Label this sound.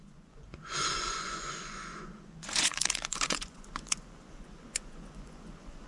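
packaging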